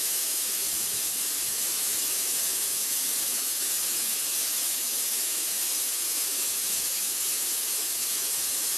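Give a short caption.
Automatic car wash machine spraying water over a car.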